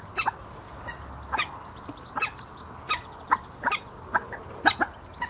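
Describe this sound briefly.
Common moorhen calls.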